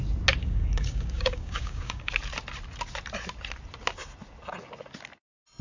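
Scattered small clicks and taps of a coin and a plastic scoop being handled over a plastic bucket, over a low steady rumble, growing fainter. Near the end the sound cuts out briefly, then a rising whoosh begins.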